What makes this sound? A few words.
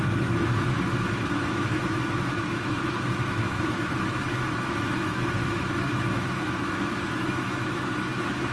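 wind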